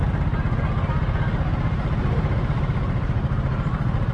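Outdoor street-market ambience dominated by a steady low rumble with fast flutter.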